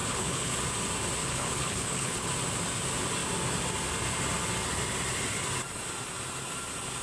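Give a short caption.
Large sawmill band saw running and cutting through a log.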